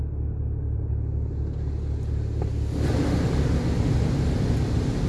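Low, steady rumble of a car idling, heard from inside the cabin. About three seconds in, a loud, even rushing hiss from the car wash starts up against the car and carries on.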